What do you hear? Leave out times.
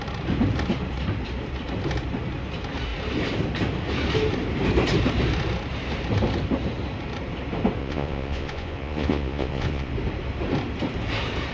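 Diesel railcar running at speed, heard from inside the passenger cabin: a steady rumble of engine and wheels.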